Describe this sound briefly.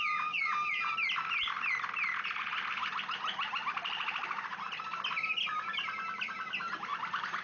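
Canaries singing.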